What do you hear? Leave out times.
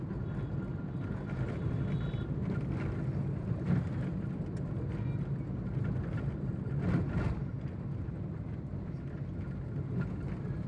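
Steady engine and road noise of a vehicle driving along a busy road, with other traffic passing.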